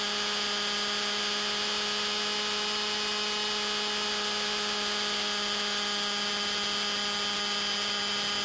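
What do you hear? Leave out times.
Radio-controlled scale Hughes 500E model helicopter's motor and rotors running at a steady pitch while it hovers, heard very loud from a camera mounted on the helicopter itself.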